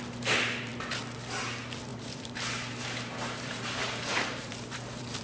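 Steady hum of bakery machinery under a series of short brushing and swishing handling noises, the loudest near the start.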